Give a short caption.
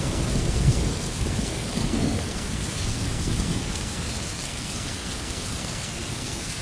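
Recorded thunderstorm: steady rain.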